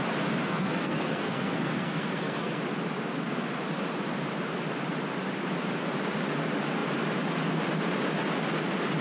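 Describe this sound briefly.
Sea surf washing against a rocky shore.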